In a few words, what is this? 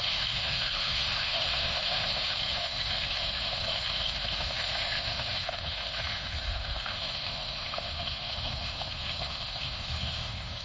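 frying fish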